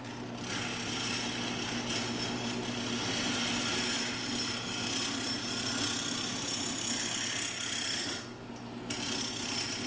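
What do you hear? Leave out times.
Wood lathe running with a steady motor hum while a homemade gouge, made from a car piston pin, cuts a hardwood cumaru spindle: continuous dense cutting noise, broken by a few short pauses as the tool comes off the wood.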